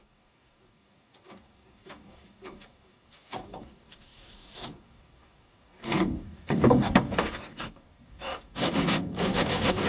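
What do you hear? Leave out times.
Hand saw cutting wood in two long spells of rapid back-and-forth strokes, between shorter knocks and scrapes of wood being handled.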